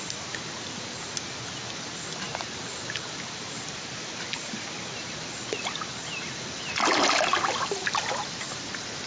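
A single sudden splash at the pond surface about seven seconds in, with a few smaller drips and ticks after it, from a catfish breaking the water. Otherwise near silence, with a faint high chirp repeating about twice a second.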